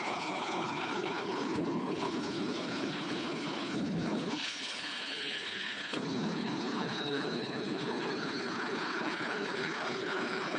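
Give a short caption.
Small jet turbine engine on a go-kart running loudly: a steady rushing noise with a high whine that climbs slowly in pitch.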